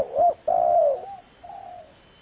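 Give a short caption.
Spotted dove cooing.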